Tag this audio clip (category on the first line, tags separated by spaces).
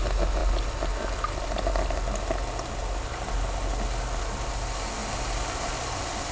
Sound effects > Objects / House appliances
Blue-brand Blue-Snowball bubbling can carbonated cup fizz foley plastic pour soda soda-can